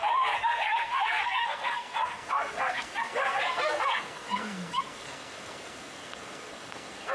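A litter of eight-week-old Belgian Malinois puppies yipping together. Many short high calls overlap for about four seconds, then thin out to a few single yips.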